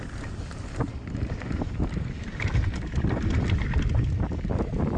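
Mountain bike descending a dirt trail at speed: wind buffeting the camera microphone over the tyres rolling on dirt and loose gravel, with many small clicks and knocks of the bike rattling. It grows louder about one and a half seconds in as speed builds.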